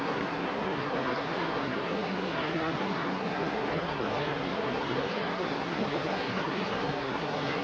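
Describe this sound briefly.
Steady rushing of whitewater from the creek's rapids and falls, an even, unbroken wash of water noise that does not change.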